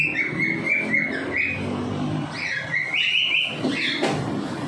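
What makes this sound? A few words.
bird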